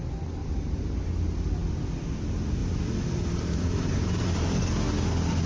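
Road traffic noise: a vehicle's low engine and tyre rumble growing steadily louder, loudest near the end.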